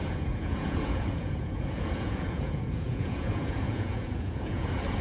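Steady low rumble with an even hiss: a rocket engine still burning, the New Shepard booster's BE-3 engine in the last seconds before main engine cutoff.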